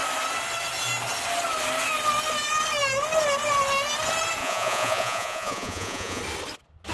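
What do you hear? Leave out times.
Scattered clicks and knocks of bar clamps being handled on a glued wooden box.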